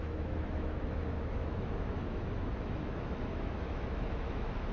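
Steady rushing water noise, an even hiss with a low rumble. Near the end it cuts out for about half a second, leaving a single steady beep.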